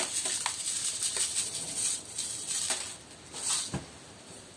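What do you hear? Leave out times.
Salt-and-sugar curing mix sprinkled from a cup onto raw trout fillets in a plastic tub.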